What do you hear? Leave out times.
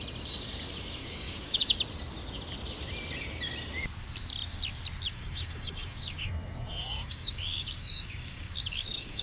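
Wild songbirds singing, several different songs in turn: high, rapid chirps and trills.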